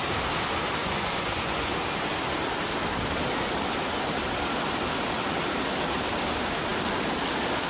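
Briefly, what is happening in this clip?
Fast-flowing muddy floodwater rushing down a street: a steady, even rush of water.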